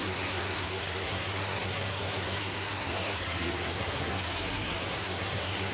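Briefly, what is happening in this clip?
Steady rush of river water running over rocks and through small rapids.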